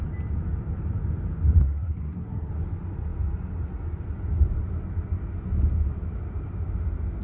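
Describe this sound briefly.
Road noise inside a moving car at highway speed: a steady low rumble of tyres and engine with a hiss over it, swelling a few times.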